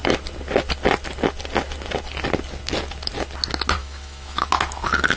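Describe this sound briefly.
Chalk crunching between teeth: a block of chalk being bitten and chewed in clusters of sharp, dry crunches, over a steady low hum.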